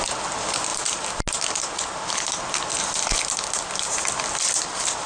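Plastic granola bar wrapper crinkling and crackling in the hands, in many quick irregular crackles, with a momentary break about one and a half seconds in.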